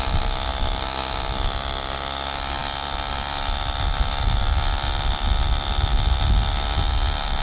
Greece: Naxos: Scooter ride up the hill/ Mit dem Roller den Berg hoch